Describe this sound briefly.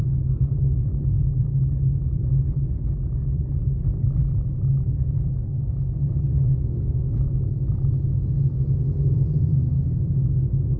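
Steady low rumble of a road vehicle in motion: engine drone and road noise, with a few faint ticks.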